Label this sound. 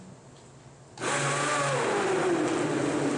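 blender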